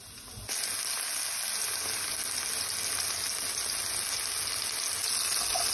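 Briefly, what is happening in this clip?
Food frying in hot oil in a frying pan: a steady sizzling hiss in several stretches at different levels.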